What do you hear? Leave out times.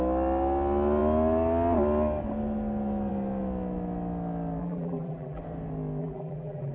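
Yamaha MT-10's 998 cc crossplane inline-four on its stock exhaust, heard from the rider's seat under way.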